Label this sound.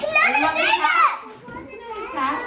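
children's voices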